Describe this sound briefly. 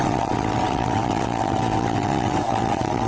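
Petrol chainsaw running under load as it cuts lengthwise along a log, its engine pitch rising and dipping as the chain bites.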